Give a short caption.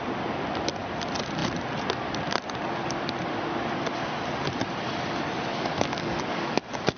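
Steady rushing of wind on the microphone with frequent sharp crackles and clicks, over the engine noise of a taxiing Boeing 777-300ER at idle.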